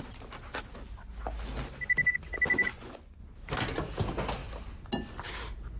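Countertop oven's timer beeping: two quick runs of short high beeps signalling the bake is done, followed by clicks and knocks as its door is opened.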